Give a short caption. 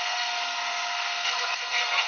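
Electric arc welding of a new steel foot onto a worn snowblower skid shoe.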